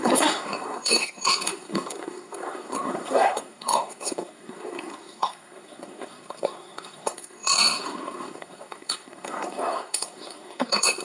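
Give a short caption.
A person eating close to the microphone: chewing and a fork clinking and scraping against a dish in irregular bursts.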